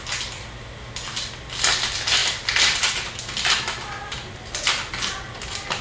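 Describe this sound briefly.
Upper Deck hockey trading cards and their packaging being handled: irregular crinkling and rustling.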